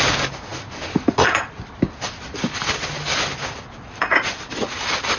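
Tissue paper rustling as china is unwrapped, then a few light clicks and clinks as porcelain teacups and saucers are set down on a hard countertop.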